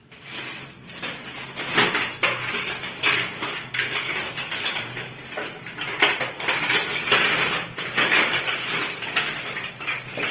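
Clear plastic bag crinkling and rustling in irregular bursts as it is rummaged through and a boxed toy is pulled from it.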